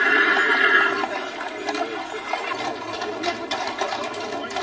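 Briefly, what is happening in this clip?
Many horses' hooves clip-clopping at a walk on an asphalt street, a dense, uneven patter of hoofbeats.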